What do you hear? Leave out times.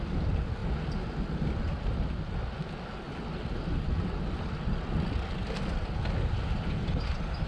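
Wind buffeting the microphone of a moving bicycle, a steady low rumble.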